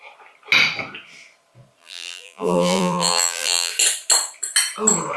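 Mouth noises of someone eating very spicy ramen: a short voiced groan a little past halfway, then a quick run of sharp slurps as broth is drunk straight from a glass bowl, with a light clink of glassware.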